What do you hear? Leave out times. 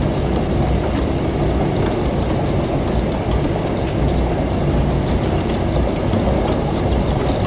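Layered mix of rain, a running shower and a washing machine's low drone, with steady water noise and the patter of drops.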